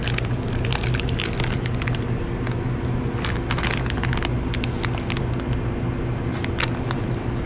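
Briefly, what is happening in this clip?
Plastic instant-noodle packets crinkling as they are handled and pulled off a shelf, in scattered crackly bursts over a steady low hum.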